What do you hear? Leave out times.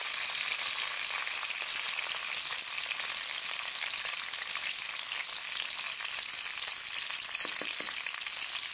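Curry leaves, mustard seeds, cumin and urad dal sizzling steadily in hot oil in a nonstick pan: a tempering frying.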